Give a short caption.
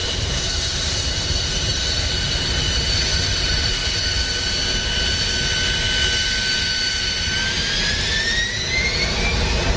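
Harrier jump jet's Pegasus turbofan whining steadily.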